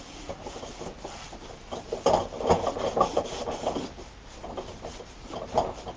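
An old cloth rag wiping and rubbing over a lawnmower's deck, which has been sprayed with WD-40, in irregular scuffing strokes. The strokes are busiest around the middle and again near the end.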